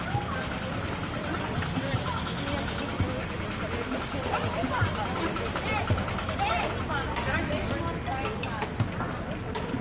Alexanderplatz, Berlin, Germany - Construction works, a tour guide, a man playing percussions, trams.
A sunny day in September.
Tascam DR-05 and Soundman OKM1.
2 September, 14:00